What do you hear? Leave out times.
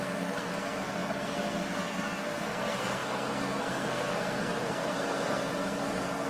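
Engine of a 1980 Case 1845 Uni-Loader skid steer running at a steady speed as the loader works.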